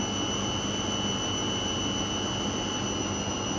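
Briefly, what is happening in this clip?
Hoover front-loading washing machine on its spin cycle, the motor and drum giving a steady whir and hum that holds the same speed throughout.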